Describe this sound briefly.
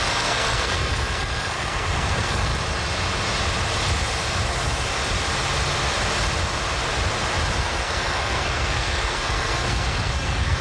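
Magirus-Deutz crane truck's diesel engine running loudly and steadily, driving the hydraulics as the crane boom is raised.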